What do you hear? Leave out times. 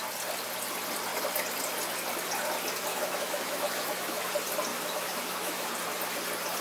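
Aquarium filtration: water trickling and air bubbling steadily from the tank's air-driven sponge filters, with a low steady hum underneath.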